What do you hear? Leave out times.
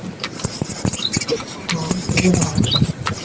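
Wooden rolling pin knocking and clicking on a wooden rolling board as a stuffed paratha is rolled out.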